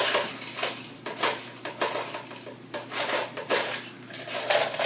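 Crispy fried onions poured and shaken from a measuring cup into a crock of green beans: a run of short, irregular dry rustles and light taps.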